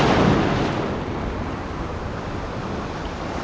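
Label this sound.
ocean waves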